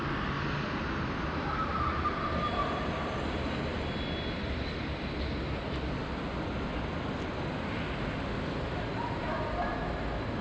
Ville Nouvelle, Tunis, Tunesien - tunis, hotel roof, city night ambience
Standing on the hotel roof facing the building- and streetscape at night. The sound of the city.
international city scapes - social ambiences and topographic field recordings
4 May, 21:30